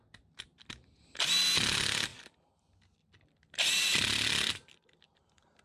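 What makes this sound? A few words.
impact driver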